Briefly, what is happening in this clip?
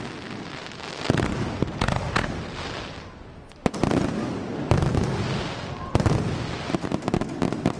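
Pyrotechnic fireworks display: aerial shells bursting in quick succession, sharp bangs overlapping with crackle.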